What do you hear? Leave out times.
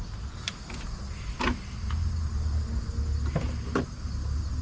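Clicks of a car key being handled and turned in the ignition.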